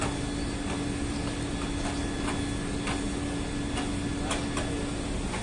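Ship's machinery running steadily: a constant low hum with a held tone, dotted with irregular sharp clicks.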